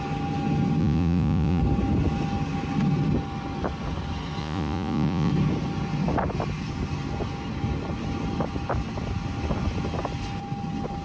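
John Deere combines and a grain-cart tractor running at harvest: a steady machinery drone with a constant thin whine and a low rumble. A few sharp clicks come through about three and a half, six and a half and eight and a half seconds in.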